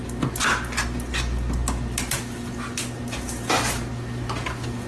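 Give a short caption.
Scattered light clicks and knocks of a metal can and a plastic measuring cup being handled on a kitchen counter while tomato sauce is measured out.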